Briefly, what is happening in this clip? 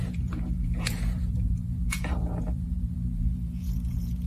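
Soft handling noises from a metal hair clip, ribbon and hot glue gun being worked by hand.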